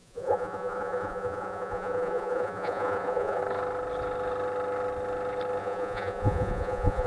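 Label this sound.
pump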